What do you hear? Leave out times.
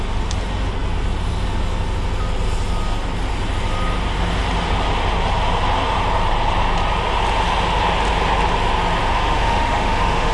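Cat 568 shovel logger's diesel engine running steadily.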